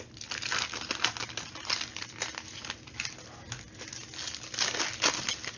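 Foil wrappers of Panini Select basketball card packs crinkling and tearing as they are ripped open by hand: a run of irregular crackles.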